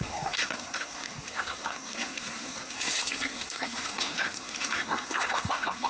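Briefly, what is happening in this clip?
A sow and her newborn piglets grunting softly now and then, with scattered crackles and rustles in dry leaf litter as they root. Faint overall.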